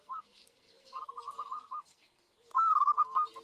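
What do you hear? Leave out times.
Zebra dove (perkutut) cooing.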